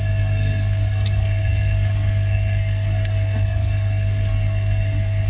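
Steady low electrical hum at an even level, with a few faint light clicks.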